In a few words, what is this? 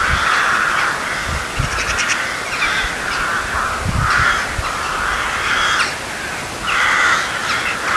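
animal call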